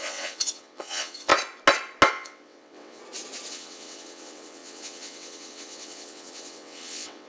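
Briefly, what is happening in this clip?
Chopped chocolate scraped and tipped off a wooden cutting board into a glass mixing bowl.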